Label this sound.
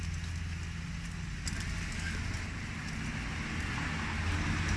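vehicle engine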